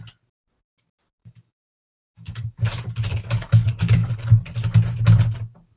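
Typing on a computer keyboard: a fast, dense run of keystrokes starting about two and a half seconds in and lasting about three and a half seconds.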